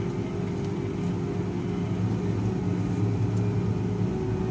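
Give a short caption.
SDLG wheel loader's diesel engine running steadily as the machine drives.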